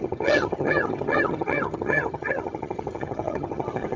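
A boat engine chugging steadily with a rapid, even pulse. Over it, in the first two and a half seconds, a gull gives a quick series of about six harsh, arched calls.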